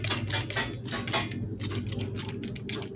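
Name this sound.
spray bottle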